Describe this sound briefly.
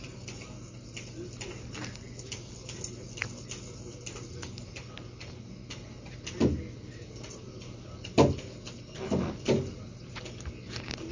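Scattered soft thumps and clicks, irregular and of varying loudness, as kittens scamper and bat a small plastic ball about on a carpeted floor, over a low steady hum.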